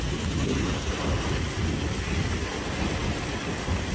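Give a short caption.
Steady rushing of a hillside stream tumbling down a rocky channel, with a low, uneven rumble underneath.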